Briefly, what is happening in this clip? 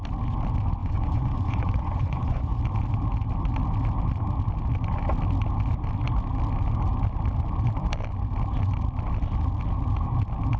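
Wind rushing over a handlebar-mounted action camera's microphone as the bicycle rides at race speed in a pack, a steady loud rumble with a few faint clicks now and then.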